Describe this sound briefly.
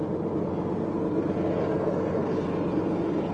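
Heavy flatcars of a freight train, loaded with oversize refinery vessels, rolling past: a steady rumble of wheels on rail, swelling and easing a little.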